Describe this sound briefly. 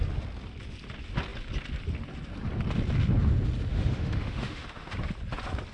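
Mountain bike descending a dry, rocky trail: tyres crunching over dead leaves, dirt and loose stones, with frequent small knocks, under heavy wind buffeting on the camera microphone.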